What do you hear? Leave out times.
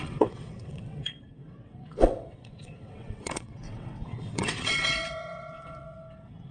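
Miniature stainless-steel toy utensils clinking as they are handled, with a handful of sharp separate clinks.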